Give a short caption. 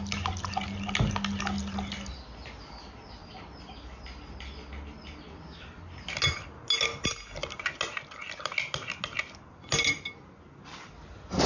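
Kitchen clatter of dishes and metal utensils: a run of sharp clinks and knocks.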